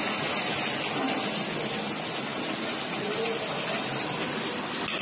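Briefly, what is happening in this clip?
Chicken cutlets sizzling steadily in hot deep-frying oil.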